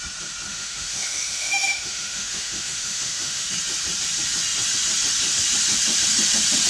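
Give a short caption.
Hawthorn Leslie No. 3931 saddle-tank steam locomotive approaching and passing close.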